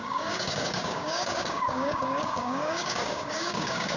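2JZ-swapped Subaru Impreza doing donuts: the engine revs up and down over and over while the tyres spin and squeal on the tarmac.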